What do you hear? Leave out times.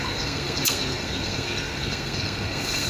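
Three short, sharp kissing squeaks made with the lips to call a cat.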